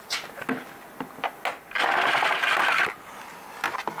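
A few light clicks and taps of screws and a tool being handled, then about a second of rapid clattering from a cordless DeWalt impact driver backing a screw out of a sheet-metal panel, starting about two seconds in.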